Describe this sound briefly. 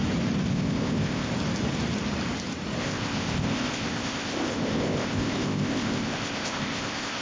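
Thunderstorm.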